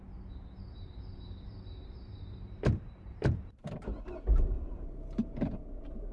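Two car doors shut with thuds about two and a half seconds in, then the ignition key turns and a small hatchback's engine starts with a low rumble about four seconds in and keeps running at idle.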